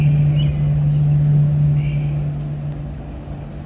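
A steady low hum that cuts off near the end, with a high chirp repeating about three times a second behind it.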